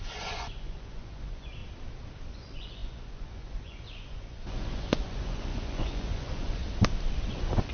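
A hand rubbing across the surface of a fired clay roof tile for about a second, then quiet outdoor background with a few faint short chirps and three sharp clicks in the last few seconds.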